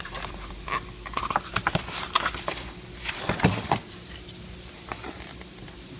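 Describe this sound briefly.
Hands handling old books and printed sheets: scattered paper rustles and light taps.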